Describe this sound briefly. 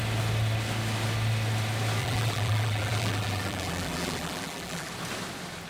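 Outboard motor running steadily, driving a small aluminum jon boat.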